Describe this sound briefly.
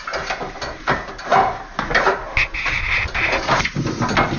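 Irregular handling noise: scattered clicks, knocks and rubbing as electrical cable is worked through wooden ceiling framing.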